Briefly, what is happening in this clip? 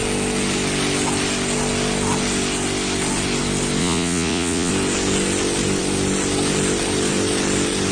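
Pressure washer running steadily: the even hum of its pump motor under the hiss of the water jet spraying across clay roof tiles.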